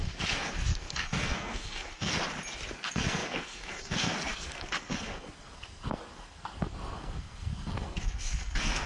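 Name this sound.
footsteps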